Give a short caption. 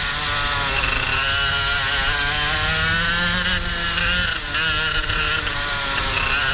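IAME two-stroke kart engine heard onboard at racing speed. Its pitch climbs steadily down each straight and drops sharply at each braking point, several times over the lap.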